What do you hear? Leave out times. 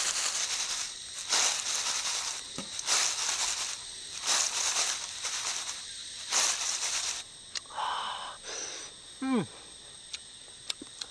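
Fried crickets with chilli and green herbs being tossed in a woven bamboo basket.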